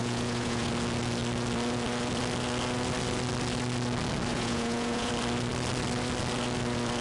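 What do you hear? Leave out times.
Electric motor and propeller of a model Tucano plane, heard from a camera on board, running at a steady pitch over rushing wind noise.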